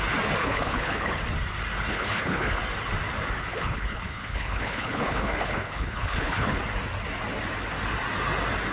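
Steady wind buffeting the microphone, with seawater washing at the shore.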